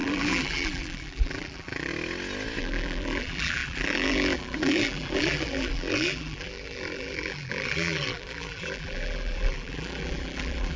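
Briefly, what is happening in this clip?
KTM enduro dirt bike's engine revving up and down as it is ridden over rocky ground, with clattering knocks of chassis and stones.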